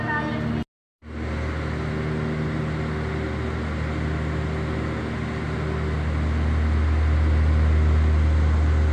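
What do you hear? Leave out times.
A steady low mechanical hum, like a running engine.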